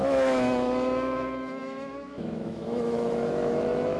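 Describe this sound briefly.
Sport motorcycles riding past one after another through tight corners, their engines revving, rising in pitch as they accelerate and falling as they go by. The sound switches abruptly from one bike to the next several times.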